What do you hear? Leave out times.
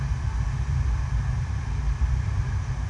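Steady low rumble and hiss of water rushing up an indoor artificial sheet-wave surf machine, driven by its pumps.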